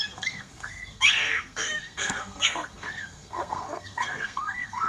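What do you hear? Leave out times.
Newborn puppies squeaking and whimpering in many short, high calls while they suckle from their mother.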